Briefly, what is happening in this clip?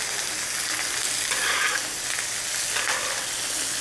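Sliced sausage, onions and red bell peppers sizzling in oil on a hot Cuisinart flat-top griddle as they are pushed off a wooden cutting board. Several sharp clicks of a metal utensil striking the board or griddle come through the steady sizzle.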